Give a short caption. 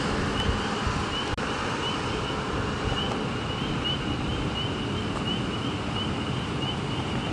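Thunderstorm ambience.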